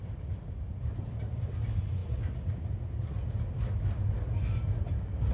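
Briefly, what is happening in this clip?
Diesel-hauled freight train passing close by.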